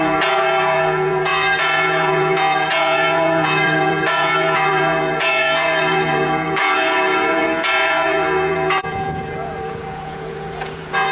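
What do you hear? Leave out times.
Church bells ringing, struck again and again with several pitches ringing on over one another.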